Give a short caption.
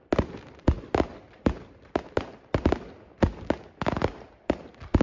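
Consumer fireworks going off in a home display.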